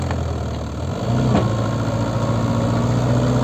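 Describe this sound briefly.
Mahindra Yuvo 575 4WD tractor's diesel engine labouring under load as it drags a loaded trailer through deep mud.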